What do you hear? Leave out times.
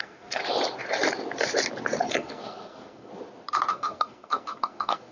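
Gloved hands handling a wooden tongue depressor, its paper wrapper and a plastic specimen cup while a droppings sample is scooped into the cup.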